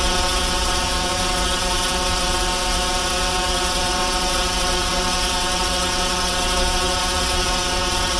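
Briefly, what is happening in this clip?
Steady electrical hum with a constant hiss, unchanging, with no other sound.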